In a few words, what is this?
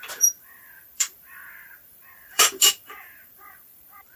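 caulking gun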